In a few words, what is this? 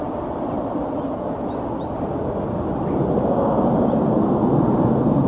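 jet engine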